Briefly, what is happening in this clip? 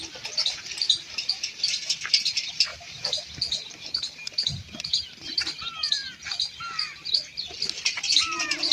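A dense chorus of small birds chirping rapidly and continuously.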